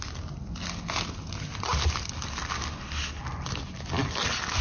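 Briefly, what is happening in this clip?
Plastic courier mailer bag crinkling and rustling as it is handled and torn open.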